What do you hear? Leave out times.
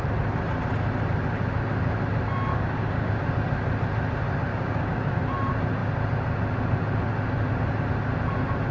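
Heavy diesel engine of a mining low-loader rig running steadily.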